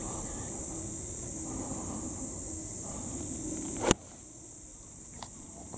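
A pitching wedge strikes a golf ball on a full shot: one sharp, crisp click about three and a half seconds in. A steady high buzz of insects runs underneath.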